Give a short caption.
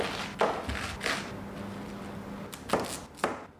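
Kitchen knife chopping napa cabbage on a plastic cutting board.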